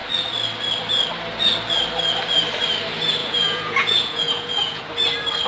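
A steady run of short, high, falling chirps, about four half a second in short runs, from a small creature in the undergrowth.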